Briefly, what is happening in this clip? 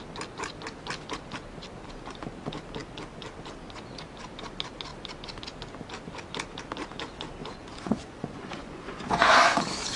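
Two-part epoxy being stirred with a mixing stick on a card, the stick ticking against it in quick, regular strokes.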